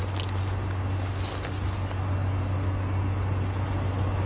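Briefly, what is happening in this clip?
Diesel-electric freight locomotive approaching, its engine a steady low drone that grows steadily louder as the train draws near.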